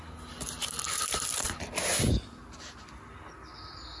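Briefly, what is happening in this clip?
A page of a photo album being turned by hand.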